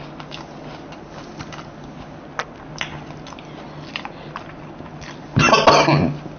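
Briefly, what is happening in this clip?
Close-up eating sounds of chicken liver curry being eaten by hand: scattered small wet clicks of chewing and lip-smacking over a faint steady hum.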